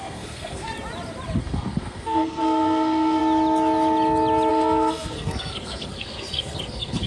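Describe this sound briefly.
Train horn: three short blasts.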